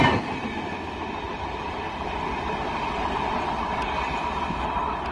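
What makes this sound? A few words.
train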